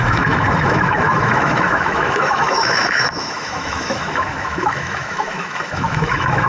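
Underwater bubbling and rumbling of a scuba diver's exhaled breath through the regulator, which cuts off suddenly about three seconds in and starts again near the end, the rhythm of breathing on scuba.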